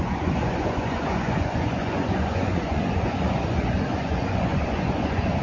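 Waterfall cascading over rocks into a pool: a steady rush of falling and splashing water.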